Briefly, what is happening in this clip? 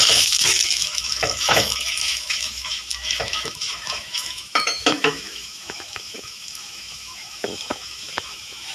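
Parotta frying in oil on a hot iron dosa griddle.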